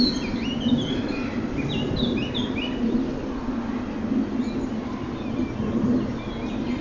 Soundscapes > Nature
20250312 Collserola Cadernera Wind Quiet
Wind, Quiet, Cadernera, Collserola